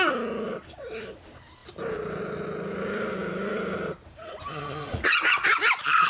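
A small chihuahua–miniature pinscher mix growling as it guards its peanuts: a wavering growl, then a long steady growl, breaking near the end into loud snarling and snapping barks as it lunges.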